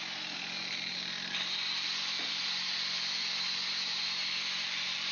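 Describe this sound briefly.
Hand-held grinder working steel, smoothing the face of a trailer kingpin.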